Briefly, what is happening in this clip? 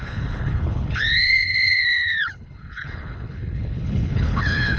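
A woman's high-pitched squeals of excitement, three of them.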